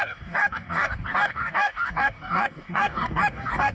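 Snow geese calling: short, high, downward-slurred notes repeating rapidly, about four a second.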